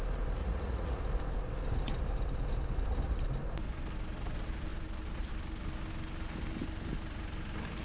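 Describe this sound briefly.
Truck engine running steadily as the truck drives slowly, a constant low drone.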